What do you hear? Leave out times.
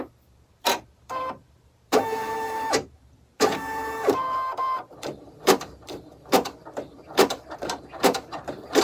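Computerized embroidery machine stitching: stop-start runs of a few stitches and hoop moves.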